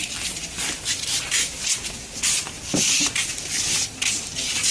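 Rice being scooped from a large metal pot onto plates with a serving paddle: short scraping and rustling strokes, about three a second, with a longer, louder scrape about three seconds in.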